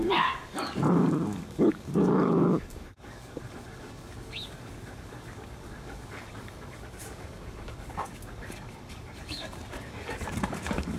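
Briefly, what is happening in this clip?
Puppies barking and yapping in a string of short, loud bursts as they wrestle in play.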